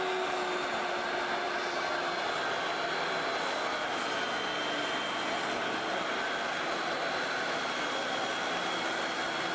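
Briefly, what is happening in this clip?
Corded circular saw running steadily through a long cut in a plywood panel, its motor whine holding one pitch over the noise of the blade in the wood.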